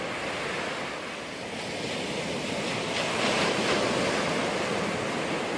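Ocean surf washing onto a sandy beach, a steady rushing wash that swells louder about three seconds in.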